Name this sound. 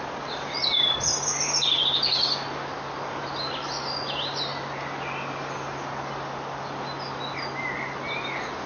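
songbird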